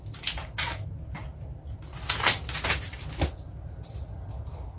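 Scissors snipping a strip of adhesive Velcro tape, with light crinkling as it is handled: a run of irregular sharp clicks, the loudest about two and a half to three and a half seconds in.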